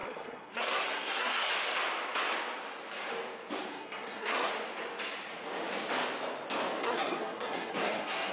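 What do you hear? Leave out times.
Steel server-cabinet top plates and frame parts being handled and fitted into place: a long run of irregular metal thuds and clanks, a few of them ringing briefly.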